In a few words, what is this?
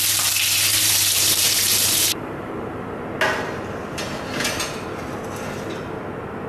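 frying pan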